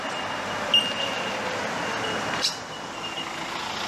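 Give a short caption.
Outdoor ambience: a high, steady chirping pulses throughout.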